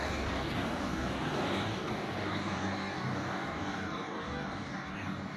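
Heavy low-loader truck carrying an excavator driving along a road: steady diesel engine and tyre noise, easing off a little near the end before cutting off.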